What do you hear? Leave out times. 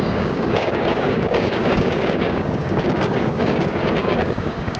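Wind buffeting the microphone over the steady murmur and chatter of a large crowd of spectators.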